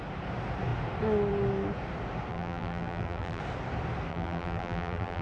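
Steady background room noise, an even low rumble with hiss above it. About a second in, a woman gives a short 'mm' while she thinks.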